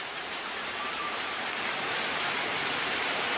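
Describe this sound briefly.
Heavy rain falling on a wet road, an even steady hiss.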